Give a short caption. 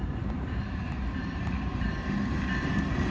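Norfolk Southern freight train's diesel locomotives approaching and passing.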